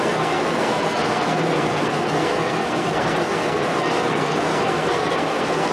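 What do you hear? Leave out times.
Liebherr R 950 Demolition long-front excavator working: its diesel engine runs steadily under hydraulic load, mixed with a continuous grinding of concrete being broken by its demolition tool.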